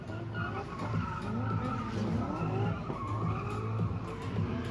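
Drift cars sliding with engines revving hard and tyres screeching, the engine pitch rising and falling again and again as the throttle is worked.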